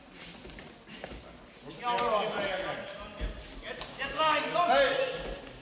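Raised voices calling out loudly twice, about one and a half seconds in and again about four seconds in, echoing in a large sports hall.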